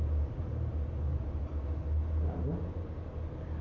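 A low, steady rumble, with a faint brief murmur of a man's voice about two and a half seconds in.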